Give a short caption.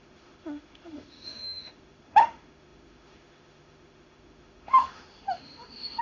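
Two young dogs play-fighting, giving short yips, whines and high squeals.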